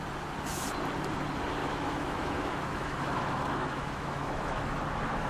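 Steady rush of river water running over rocks, with a faint steady low hum underneath.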